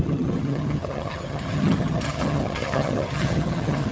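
A Newfoundland dog splashing as it bounds through shallow lake water, a run of uneven splashes strongest in the middle, over wind rumbling on the microphone.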